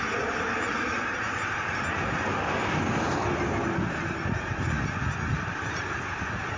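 A huge flock of thousands of geese calling all at once, a dense unbroken chorus of honking.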